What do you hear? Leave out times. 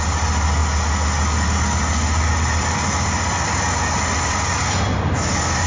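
CN freight train's lead diesel locomotives approaching and passing close by, with a steady, loud engine rumble and the train's horn sounding.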